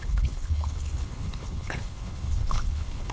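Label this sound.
water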